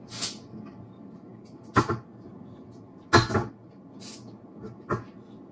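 Close-miked eating sounds: a string of sharp, short bites and crunches, about six, the two loudest about two and three and a half seconds in.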